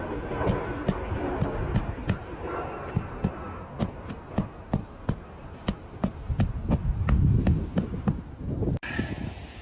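A steel tyre lever striking repeatedly inside a truck tyre: about twenty sharp blows, roughly three a second, stopping abruptly about eight and a half seconds in.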